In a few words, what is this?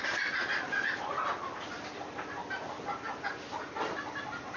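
chicken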